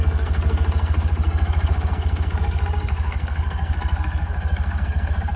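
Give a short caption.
WK Colt mini-motorcycle's engine idling steadily with a rapid, even pulse.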